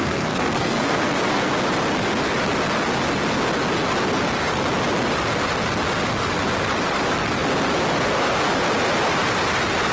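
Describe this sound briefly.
Jump-plane engine drone with air rushing past the open door.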